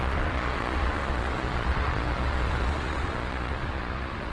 cologne, kalker hauptstraße, traffic under bridge
soundmap nrw: social ambiences/ listen to the people in & outdoor topographic field recordings